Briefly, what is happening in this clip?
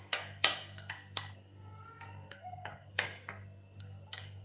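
Metal spoon clinking irregularly against a small glass bowl while stirring chilli powder and chopped garlic into oil: a series of light, sharp clinks at uneven intervals.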